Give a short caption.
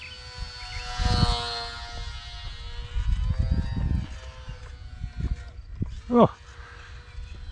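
Small electric RC plane's geared motor and propeller whining in flight, the pitch rising and falling slowly as the throttle changes and the plane passes. Wind buffets the microphone.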